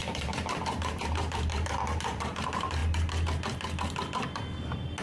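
Eggs being beaten by hand in a ceramic bowl, the utensil clicking rapidly and evenly against the bowl's sides, stopping shortly before the end.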